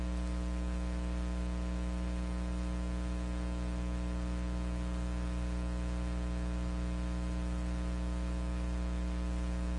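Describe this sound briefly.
Steady electrical mains hum with hiss. This is the noise of the transfer of a silent film, which carries no recorded sound of its own.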